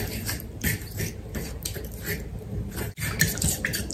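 Metal spoon beating a thin sauce in a ceramic bowl: faint, irregular clicks against the bowl and soft wet stirring.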